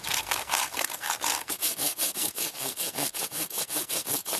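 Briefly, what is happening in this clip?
Hand saw cutting through a plank of dry, weathered log wood in rapid, even back-and-forth strokes.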